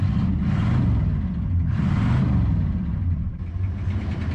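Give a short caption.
A Studebaker's V8 engine running, with its pitch rising and falling a few times as it is revved.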